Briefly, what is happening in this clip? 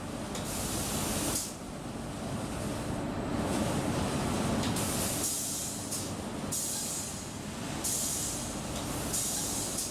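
Yuzkor automatic section-painting line running: a steady, loud machine hum.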